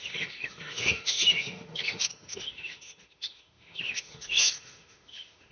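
A flock of budgerigars chattering: quick strings of short, high chirps and squawks, pausing briefly before a louder squawk about four and a half seconds in.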